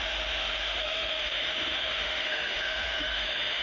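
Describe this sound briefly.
A homemade 1/10-scale RC crawler's electric motor and gear train whirring steadily as it drives.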